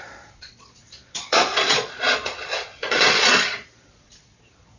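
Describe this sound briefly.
A person slurping ramyeon noodles, three long noisy sucks of air and noodles.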